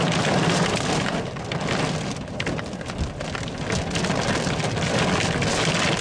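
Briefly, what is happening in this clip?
Heavy thunderstorm rain pelting a car's windows and roof, heard from inside the car, as a dense patter that swells and eases.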